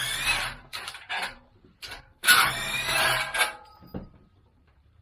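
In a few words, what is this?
power tool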